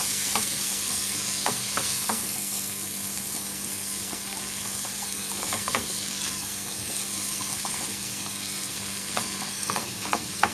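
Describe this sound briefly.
Raw chicken pieces sizzling as they fry with onions in a pan, stirred and scraped with a spatula.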